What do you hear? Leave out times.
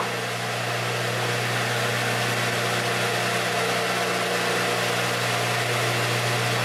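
Craftsman 12-inch radial arm saw running with a steady hum.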